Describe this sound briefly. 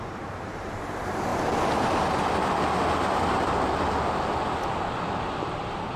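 A vehicle passing by on the street.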